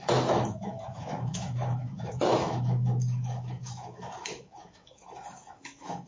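Two sharp knocks of a drinking glass set down on a glass tabletop, about a third of half a second in and again about two seconds in, the second the louder, with light clicks of plastic cutlery on a paper food tray over a low hum.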